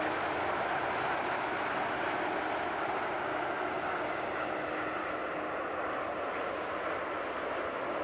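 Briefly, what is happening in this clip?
Boeing 767-300ER's jet engines roaring as the airliner rolls down the runway.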